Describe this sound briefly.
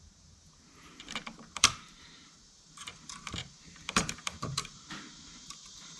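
Irregular light clicks and ticks of pliers and bare copper ground wire being handled as twisted wires are untwisted.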